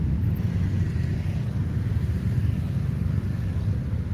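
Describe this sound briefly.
KRL electric commuter train passing a level crossing.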